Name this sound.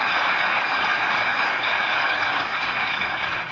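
applause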